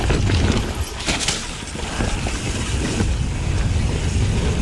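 Mountain bike riding fast down a dirt singletrack: tyres rolling over loam, wind buffeting the helmet or chest camera's microphone with a low rumble, and the bike rattling over bumps, with a few sharper knocks about one and a half seconds in.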